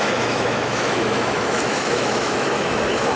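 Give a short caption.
Steady wash of wind and water with a faint low hum from the large container ship COSCO Spain passing close by.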